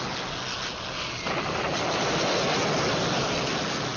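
Steady drone of dive bombers' propeller engines, a rough roar that turns louder abruptly about one and a half seconds in.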